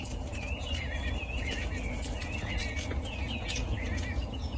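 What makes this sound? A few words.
birds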